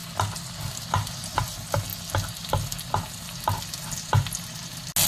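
Plastic spatula tapping and pressing an eggplant omelette in a nonstick frying pan, about two sharp taps a second over a faint sizzle of oil. Near the end, loud sizzling of frying oil cuts in suddenly.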